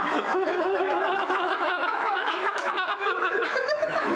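People laughing hard, their voices overlapping, with bits of indistinct talk mixed in.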